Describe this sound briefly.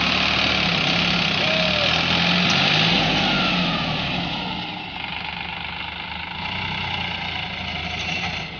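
Sonalika DI-35 tractor's diesel engine running hard while the tractor is stuck in loose gravel.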